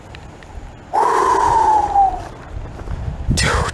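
A man's long, loud sigh about a second in, its pitch falling as the breath runs out: an excited exhale.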